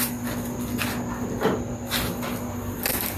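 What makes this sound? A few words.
prop assembly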